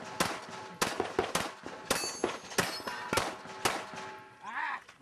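Pistol fired in rapid succession during a practical shooting stage, about eight shots roughly half a second apart, with steel targets clanging and ringing as they are hit. After a pause of over a second, one more shot comes near the end.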